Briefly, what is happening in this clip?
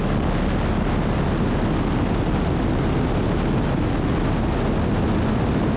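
Thrush 510P turboprop engine and propeller running at takeoff power during the takeoff roll, a loud steady roar with a low hum and rushing air over the airframe.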